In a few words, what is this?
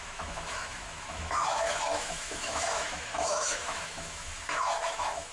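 stirring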